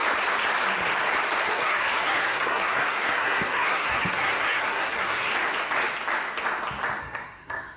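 Audience applauding, a dense, steady clapping that thins out into scattered claps and dies away near the end.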